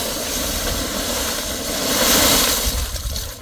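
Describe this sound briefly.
Plastic sheeting on a hut roof rustling as it is lifted and pulled back.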